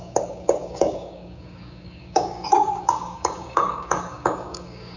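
A run of sharp taps with a short ring, about three a second: four, a pause of over a second, then seven more.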